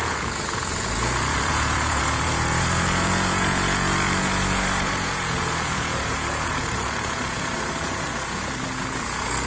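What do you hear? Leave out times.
A vacuum-driven LEGO engine runs over a steady rush of air.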